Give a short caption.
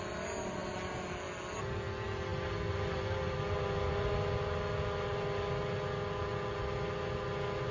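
DJI Mavic Pro quadcopter flying on its original 8330 quick-release folding propellers, a propeller whine of several steady tones over a low hum.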